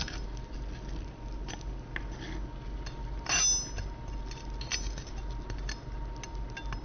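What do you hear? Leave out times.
A chef's knife cuts through crispy pork belly on a wooden cutting board: the crisp skin crackles and crunches in several bursts, with sharp knocks of the blade on the board.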